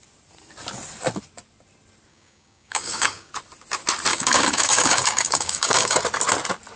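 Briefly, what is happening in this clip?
Plastic lipstick tubes and caps clicking and rattling as they are handled in a plastic basket, with some rustling.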